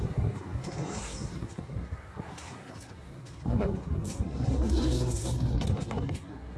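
Wind buffeting the microphone and clicks and rattles from a bicycle ridden slowly along a road. The rumble grows louder about halfway through and eases just before the end.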